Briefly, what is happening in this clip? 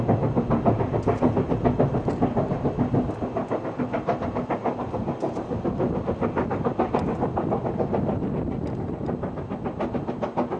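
SY class 2-8-2 steam locomotive working a passenger train, its exhaust beating in a rapid, even rhythm.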